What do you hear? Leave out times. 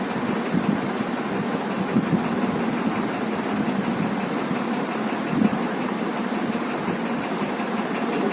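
A steady mechanical running noise, even throughout, with faint low voices now and then.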